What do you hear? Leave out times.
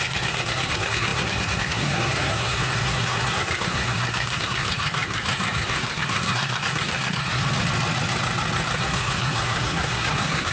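Diesel engine of a Fortschritt T174/2 wheeled excavator running steadily as the machine drives off, with an even, rapid beat of firing pulses and no change in revs.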